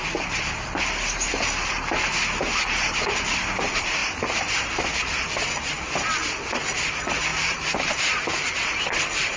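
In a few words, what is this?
footsteps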